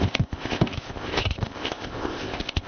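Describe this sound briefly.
Wind buffeting the microphone and water rushing along the hull of a C&C 39 sailboat under way in choppy water.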